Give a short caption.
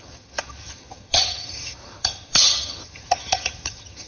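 Hand ratchet with an extension and socket loosening the cam housing bolts on a Chevrolet Cruze 2.0L LUZ turbo diesel head.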